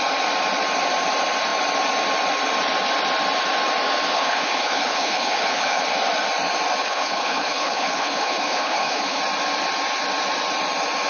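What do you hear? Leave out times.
Heat gun blowing hot air without a break: an even rush of air with a thin steady tone in it. The hot air is directed at a smartphone's cracked screen to soften the adhesive so the LCD can be lifted off.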